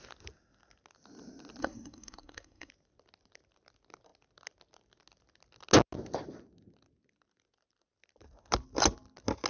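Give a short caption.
Thompson/Center Compass .308 bolt-action rifle firing several spaced shots, each a sharp report with a short tail. Between the shots come sharp clicks and clacks as the bolt is worked.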